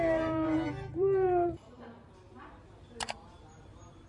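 A drawn-out whining vocal call, held and sliding slightly down, followed by a shorter call that rises and falls; a quick double click about three seconds in.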